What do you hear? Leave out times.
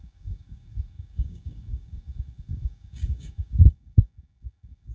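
Human heartbeat picked up through a homemade stethoscope microphone, thumping hard and fast after exertion on the trampoline.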